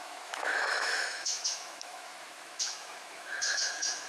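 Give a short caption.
Footsteps on a woodland path.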